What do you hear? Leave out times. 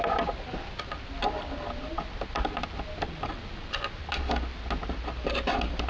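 Small plastic LEGO bricks being handled and pressed together on a tabletop: irregular clicks, taps and rubbing.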